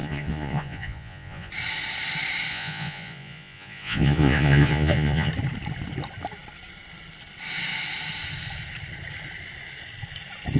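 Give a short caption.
Scuba diver breathing through a regulator underwater.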